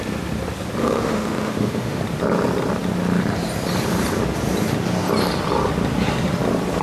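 Domestic cat purring steadily while giving birth, with her newborn kitten just delivered.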